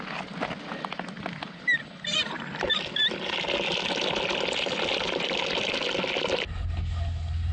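Water running from an outdoor frost-free hydrant spigot into a plastic collapsible dish basin, a steady pouring splash as the basin fills for washing dishes. It cuts off suddenly near the end.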